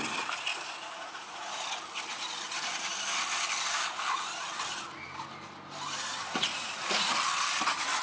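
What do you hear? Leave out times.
Radio-controlled mini truck driving on a dirt track. Its motor and gears give a high-pitched whine that rises and falls with the throttle, cutting out briefly now and then, with tyre noise on the dirt.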